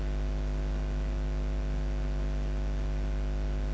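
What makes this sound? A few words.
hum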